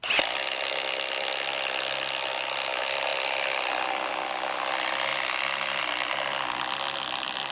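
Milwaukee M18 Fuel impact driver hammering steadily as it drives a double-fluted self-feeding auger bit into wood, starting under half a second in and running without a pause.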